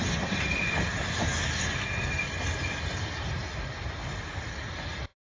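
Narrow-gauge steam train on the Ffestiniog Railway running along the line with a low steady rumble. It cuts off abruptly about five seconds in.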